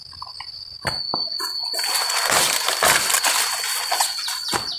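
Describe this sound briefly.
Dry maize leaves and stalks rustling and crackling as someone pushes through a corn field, with a few sharp snaps.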